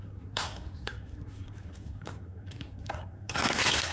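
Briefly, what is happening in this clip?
Brown paper bag rustling and crinkling in repeated bursts as food is taken out of it.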